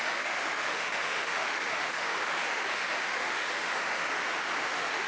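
A large audience of students applauding, many hands clapping in a steady, even wash of sound.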